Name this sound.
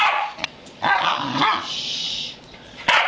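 dog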